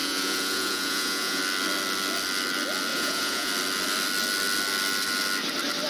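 Drag-strip race engine running at a steady pitch, which stops shortly before the end.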